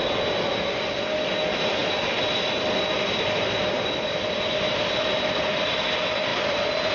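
Lockheed C-5 Galaxy's turbofan jet engines running on the ground: a steady rush of engine noise with a high, even whine and a lower steady hum over it.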